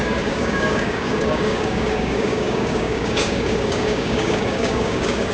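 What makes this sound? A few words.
store ambience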